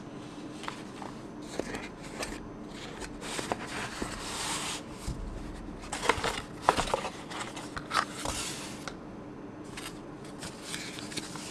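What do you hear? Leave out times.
Paper cards and a cardboard packaging tray being handled: irregular rustling and scraping of card, with light taps and clicks as pieces are lifted out and set down. A faint steady hum runs underneath.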